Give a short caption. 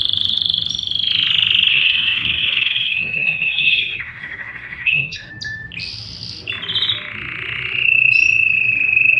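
Canary singing.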